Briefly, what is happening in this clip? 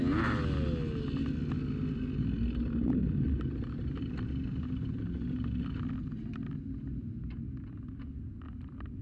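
Motorcycle engines running steadily.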